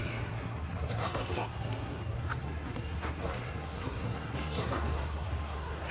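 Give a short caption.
Water lapping and splashing around a paddleboard.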